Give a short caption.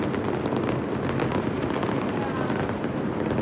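Aerial fireworks going off over a city: rapid cracking and banging over a continuous rumble.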